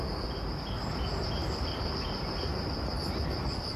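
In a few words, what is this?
insects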